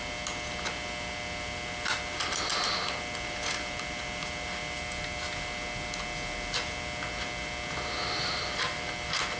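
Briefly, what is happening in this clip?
Scattered faint metallic clicks and light scrapes of a small steel tool working against the slotted stock nut inside a Winchester 1903 rifle's buttstock, with a few soft rustles, over near silence.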